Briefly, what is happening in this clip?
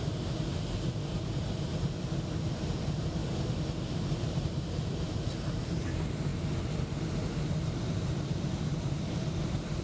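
Boeing 757 cabin noise on descent: the steady drone of the turbofan engines and the airflow, heard from inside the cabin beside the wing. It is a strong, even low hum with a few faint steady tones above it.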